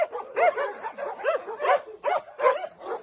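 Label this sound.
dog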